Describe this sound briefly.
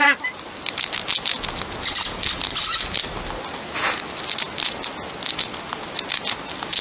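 A guinea pig crunching carrot sticks and hay.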